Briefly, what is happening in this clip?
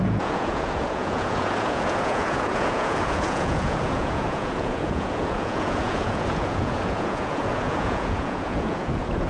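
A large drift-fishing boat's engines running with a steady low drone under churning surf and wind buffeting the microphone.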